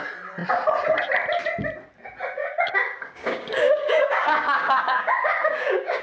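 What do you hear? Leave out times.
Young people laughing.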